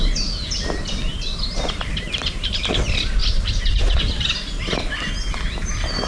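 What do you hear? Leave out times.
Several small songbirds singing and chirping at once in a busy, continuous chorus, with occasional low thumps underneath.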